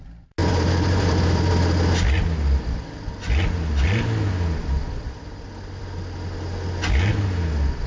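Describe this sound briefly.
Ford 300 (4.9 L) inline-six in a 1986 F150, running through a straight-pipe exhaust with open headers.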